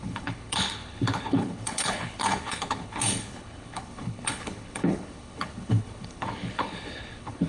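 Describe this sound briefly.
Irregular small clicks, taps and knocks of hands and tools handling hoses, fittings and mounts in a Kawasaki JS550 jet ski's engine bay.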